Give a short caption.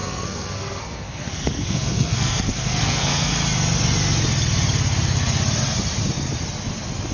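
Can-Am Spyder three-wheeled roadster's V-twin engine running at low speed.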